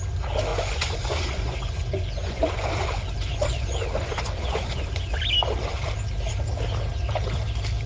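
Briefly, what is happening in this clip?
Elephants wading and drinking at a waterhole: water sloshing and splashing around their legs.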